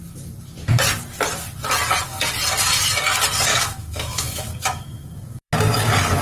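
Metal spoon stirring and scraping sugar and water around a stainless steel pan as it heats into syrup, with clinks against the pan and a soft bubbling sizzle underneath. The stirring starts about a second in.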